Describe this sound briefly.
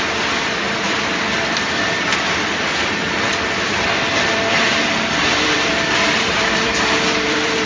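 Fully automatic horizontal cardboard baling press running: a steady, loud mechanical din with a hum from its hydraulic power unit.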